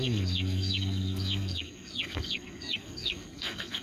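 Baby chicks peeping in the brooder: a steady run of short, high, falling peeps, about two to three a second. A man's low drawn-out voice sounds over them for the first couple of seconds, and there is some rustling near the end.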